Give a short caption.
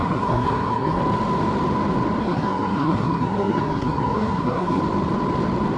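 Class 66 locomotive's EMD two-stroke V12 diesel engine heard from inside the cab, running under power over the rails.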